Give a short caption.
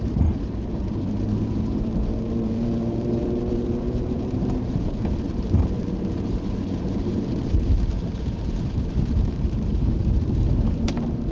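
Cabin noise of a Mazda RX-8 driving on a rain-soaked road: a low, steady rumble of tyres and rain.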